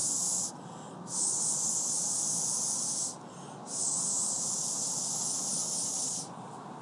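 Bark Art blow pen, a marker airbrushed by mouth, hissing as breath is blown through it to spray colour onto hair: one puff ending about half a second in, then two longer puffs of two seconds or more, with short gaps between.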